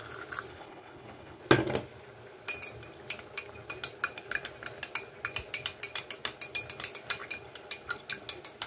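A metal spoon stirring a cornstarch and chicken-broth slurry in a glass cup, clinking against the glass about four times a second. It opens with a faint pour of broth, and one louder knock comes about one and a half seconds in.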